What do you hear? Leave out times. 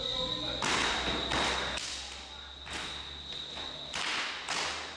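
Costumed carnival masqueraders' performance: a series of about ten loud, sharp impacts, cracks and thuds at irregular intervals, each ringing briefly in a large hall.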